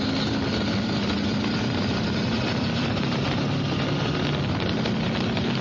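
Husqvarna Norden 901 motorcycle riding at a steady road speed: a constant engine drone under a heavy rush of wind over the helmet-mounted microphone.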